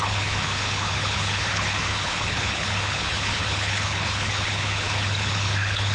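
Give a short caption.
Steady hiss of heavy rain with a low steady hum underneath, and a few light clinks of a metal fork and spoon against a glass bowl.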